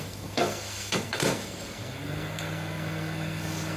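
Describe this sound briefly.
Clicks and knocks as a bowl goes into a 1000-watt domestic microwave oven and the door is shut.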